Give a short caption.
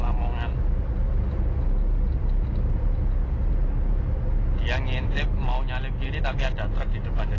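Steady low drone of road, tyre and engine noise inside the cabin of a 2014 Suzuki Karimun Wagon R with a 1.0-litre three-cylinder engine, cruising at highway speed on a toll road. Bursts of talk are heard over it.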